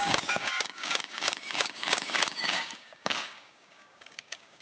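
Benelli M2 semi-automatic shotgun fired in a rapid string at steel targets, with the steel ringing between shots. The shots stop about three and a half seconds in.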